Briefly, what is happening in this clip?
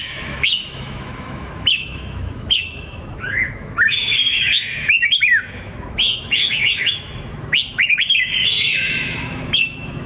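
Caged red-whiskered bulbul singing.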